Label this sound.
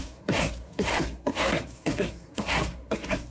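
spokeshave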